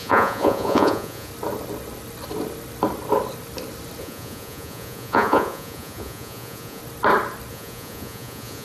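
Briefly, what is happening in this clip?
Small 10 ml roll-on bottles set down one at a time on a wooden tabletop.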